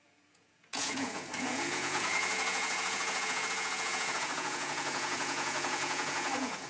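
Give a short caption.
Electric mixer grinder running with its steel jar, blending curd and water into buttermilk.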